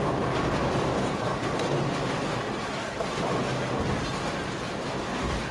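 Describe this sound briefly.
Bowling alley ambience: a continuous rumble of bowling balls rolling down the lanes.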